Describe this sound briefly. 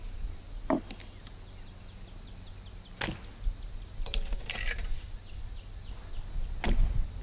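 Knife cutting a raw beef tongue on a wooden cutting board.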